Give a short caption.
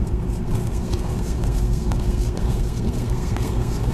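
A stack of Panini Classics football trading cards being flipped through by hand, the cardstock sliding against itself with a few faint, sharp clicks. A steady low hum runs underneath.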